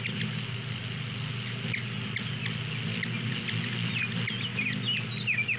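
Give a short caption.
Insect chorus with a constant high trill, overlaid by many short, sharp chirps scattered throughout.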